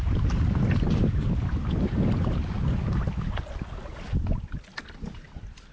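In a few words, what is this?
wind and water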